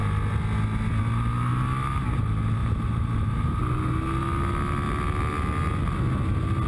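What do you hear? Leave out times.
Motorcycle engine running hard on a track lap, heard from the bike itself.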